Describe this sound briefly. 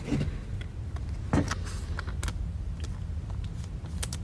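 A few faint, scattered clicks and taps over a low steady room hum.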